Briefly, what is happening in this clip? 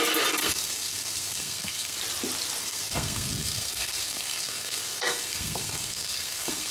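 Turbot fillet, langoustine tails and sage leaves frying in a pan, with a steady sizzle.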